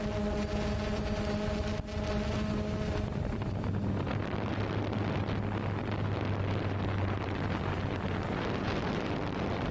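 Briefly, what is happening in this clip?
Small multirotor drone's motors and propellers running steadily, heard through the microphone on the drone itself.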